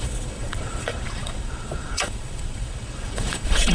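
Light clicks and knocks of fishing tackle being handled in a kayak after a cast, with one sharp click about two seconds in and a short rushing noise near the end.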